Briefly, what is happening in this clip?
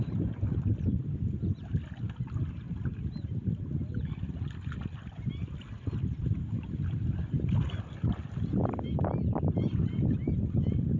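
Wind rumbling on the microphone over water sloshing around people wading in shallow water, with indistinct voices talking.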